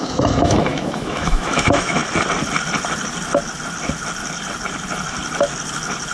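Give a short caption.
Scattered light clicks and knocks from handling a spinning rod and reel.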